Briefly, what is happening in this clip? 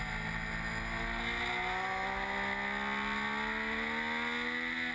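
Onboard sound of a Triumph 675 three-cylinder sport bike at race pace: the engine pitch climbs on long pulls and falls back several times as it slows for corners, under steady wind rush on the microphone.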